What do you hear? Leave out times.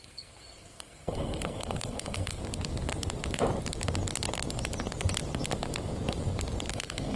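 Campfire of dry conifer twigs and split logs crackling, with many sharp pops and snaps.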